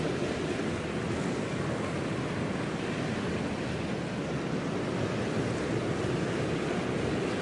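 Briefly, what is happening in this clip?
Sea waves breaking over a rocky shore.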